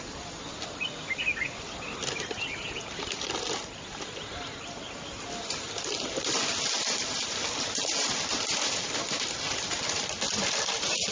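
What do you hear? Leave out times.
An elephant feeding on a tree, pulling and shaking leafy branches with its trunk: rustling leaves and crackling, snapping twigs.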